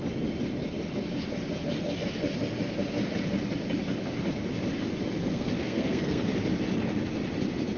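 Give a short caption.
Container wagons of a freight train rolling past, a steady noise of steel wheels running on the rails.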